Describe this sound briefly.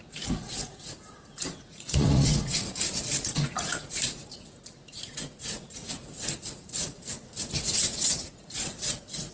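Fresh turmeric roots being scrubbed by hand and with a small brush in a metal basin of water: faint, irregular small splashes, drips and scrapes.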